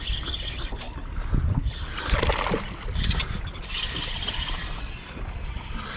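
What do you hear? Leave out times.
Spinning fishing reel sounding in short high-pitched bursts as a hooked fish is fought to the boat.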